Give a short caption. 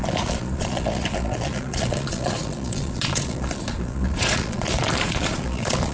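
Wrapping crinkling and rustling on and off, with many small irregular crackles, as skeins of yarn are handled and taken out of a parcel.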